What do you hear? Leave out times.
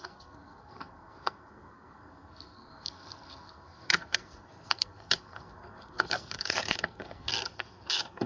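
Hand work under a car bonnet: clicks, clatters and scrapes as the plastic air-filter housing is taken apart and a socket ratchet wrench clicks on the bolts.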